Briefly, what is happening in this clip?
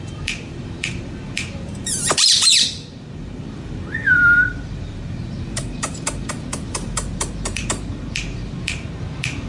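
Indian ringneck parakeets squawking.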